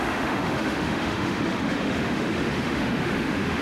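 Freight cars of a Union Pacific manifest train rolling past at a steady speed, with a loud, even clatter of steel wheels on the rails.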